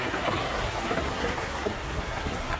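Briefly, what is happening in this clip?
River water splashing around an inflatable kayak as it is paddled through a narrow channel: a steady wash of water noise with a few sharper splashes.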